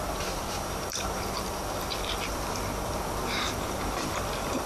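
Close-miked chewing with the mouth closed: soft, faint wet mouth sounds and small clicks while a mouthful of food is eaten. One sharp click about a second in is the loudest sound.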